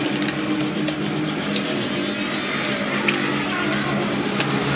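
Crackling and crinkling of a glossy vinyl sticker sheet and its backing paper being handled and peeled, heard as scattered irregular clicks over a steady low mechanical hum.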